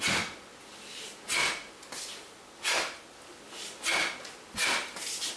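About six short, sharp swishes, roughly one a second, each made as a taekwondo practitioner in uniform snaps through a palm upward block.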